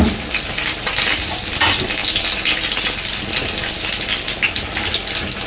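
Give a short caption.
Pot of pork rib soup simmering in a metal pot, with steady faint bubbling and crackling.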